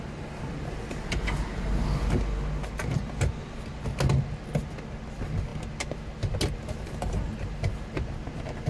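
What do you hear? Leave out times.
Irregular clicks, snaps and light rattles of hard plastic trim and small metal parts being handled, as the shift boot and its chrome-trimmed plastic surround are worked around a Chevrolet Trax gear lever. A steady low hum runs underneath.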